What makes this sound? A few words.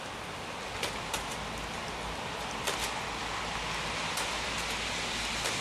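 crow pecking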